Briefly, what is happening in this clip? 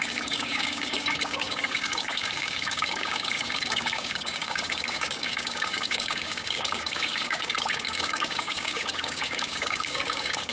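Water running steadily into a garden pond, trickling and splashing.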